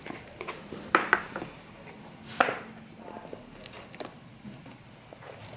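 Small cardboard box being opened and handled: the lid coming off and the paper insert being lifted, with a few sharp taps and a brief scrape about two and a half seconds in.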